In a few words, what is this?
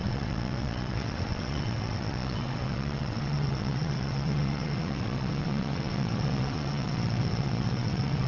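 diesel locomotive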